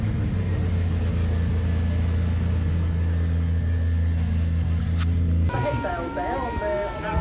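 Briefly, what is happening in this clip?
Drift car engines revving, their pitch rising and falling.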